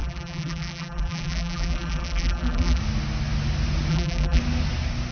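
Low rumble of a motor vehicle's engine, growing a little louder around the middle and easing near the end.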